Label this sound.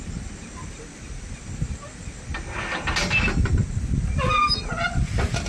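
gate latch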